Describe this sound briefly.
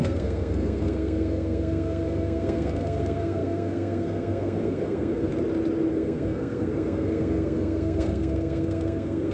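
Car engine and road rumble heard from inside the cabin while driving, the engine note slowly rising in pitch as it speeds up and dropping back a few times.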